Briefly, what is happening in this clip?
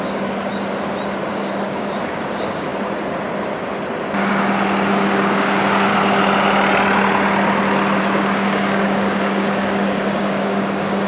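Passing LNG carrier's machinery giving a steady low hum over a steady rushing noise.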